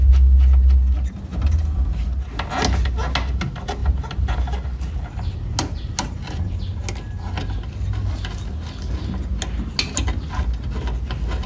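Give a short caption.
Hands fitting parts into a disc player's sheet-steel chassis: irregular clicks and knocks as components are pressed onto the power board and the disc-loading mechanism is seated, over a low rumble.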